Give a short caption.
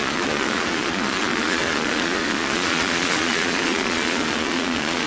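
Several motocross dirt bikes racing past close by, their engines revving, the pitch rising and falling continually as they run the jumps.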